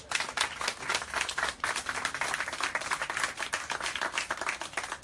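Audience applauding, starting all at once and thinning out near the end.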